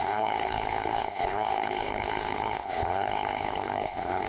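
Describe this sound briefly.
Chainsaw engine running hard under load as it rip-cuts lengthwise into a large log to slice it into planks. The engine pitch keeps dipping and recovering as the chain bites into the wood.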